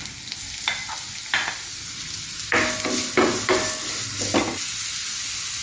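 Sliced onions sizzling in hot oil in a non-stick pan, with a wooden spatula knocking and scraping against the pan as they are stirred. The knocks come in a run that is loudest about two and a half seconds in, over a steady hiss of frying.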